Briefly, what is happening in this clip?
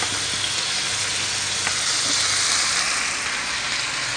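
Chicken pieces sizzling in hot oil in a carbon-steel wok as they brown, stirred now and then with a wooden spoon that scrapes and knocks lightly against the pan.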